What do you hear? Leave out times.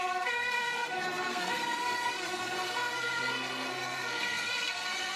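Dutch fire engines passing with two-tone hi-lo sirens wailing, several sirens overlapping out of step, over truck engine and tyre noise.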